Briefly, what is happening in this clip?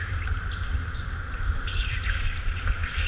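Go-kart running flat out with a steady high whine.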